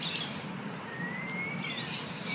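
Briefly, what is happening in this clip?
Birds calling.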